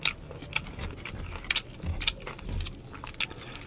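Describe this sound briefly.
Crispy crackling skin of deep-fried pork belly (bagnet) being torn apart by hand and chewed: a string of irregular sharp crunches and crackles.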